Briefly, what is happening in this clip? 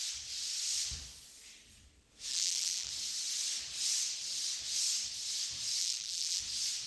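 Drywall pole sander's abrasive head scraping back and forth across the joint compound of a drywall ceiling in steady, rhythmic strokes.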